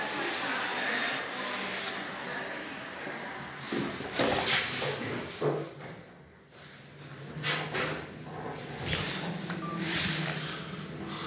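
Kone EcoDisc lift: the car doors slide shut with a few clunks, then the car starts travelling up with a steady low hum from the gearless drive.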